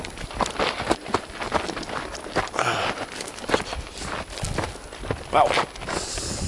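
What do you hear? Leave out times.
Footsteps on a dry dirt and gravel trail, an uneven walking rhythm of short scuffs and steps.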